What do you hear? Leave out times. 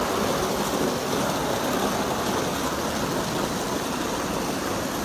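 Aster LNER B1 gauge 1 live steam locomotive running fast with a passenger train.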